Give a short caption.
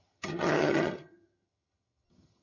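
Wooden spatula stirring and scraping frying chicken in a large aluminium pot over a campfire: rapid clicks and scrapes of wood on metal over a sizzle.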